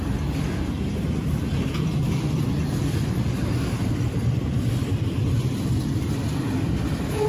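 Double-stack intermodal freight cars rolling past on the rails: a steady, loud low rumble of wheels and cars, with a short squeal about seven seconds in.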